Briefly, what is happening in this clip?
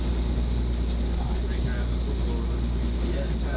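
Class 185 diesel multiple unit heard from inside the carriage while under way: a steady low engine drone over wheel and track rumble.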